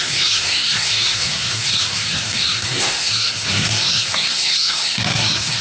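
Remote-control toy skunk running on a hardwood floor, a steady whirring with squealing as a Boston Terrier bites and tugs at its tail.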